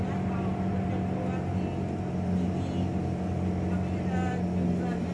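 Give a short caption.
Steady low engine drone and road noise inside a moving road vehicle.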